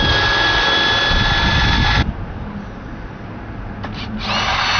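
Power drill drilling out the old rivets in a sailboat boom's end fitting: a steady high-pitched whine for about two seconds, stopping, then starting again a couple of seconds later.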